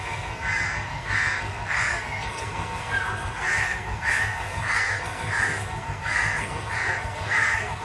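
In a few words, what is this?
bird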